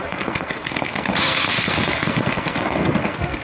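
Paintball markers firing rapid strings of shots, several guns at once, with a brief hiss about a second in.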